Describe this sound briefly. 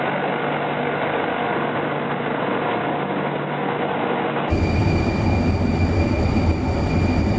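Steady, loud machinery and wind noise at sea in several blocks that change abruptly.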